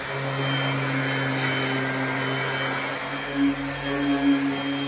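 Electric sander-polisher fitted with a nylon abrasive-bristle brush, running steadily as it is worked against the bus's ceiling panels and rivets. Its hum starts just after the beginning, and its level rises and falls a little in the second half.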